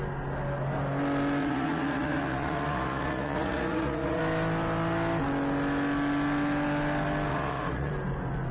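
Porsche GT4 Clubsport MR's flat-six racing engine heard from inside the cockpit, pulling at full throttle with its pitch climbing steadily. An upshift drops the pitch sharply about five seconds in, it climbs again, and the engine comes off the throttle near the end.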